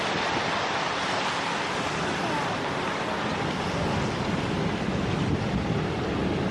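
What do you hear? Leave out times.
Steady rushing of tyres on a wet road mixed with the spray of a large fountain, as cars and motorcycles pass.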